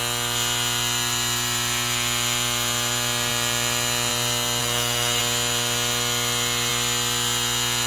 neon light thin buzz nice balanced
recorded with Sony PCM-D50, Tascam DAP1 DAT with AT835 stereo mic, or Zoom H2
balanced, buzz, light, neon, nice, thin